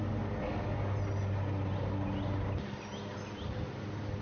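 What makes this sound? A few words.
motor hum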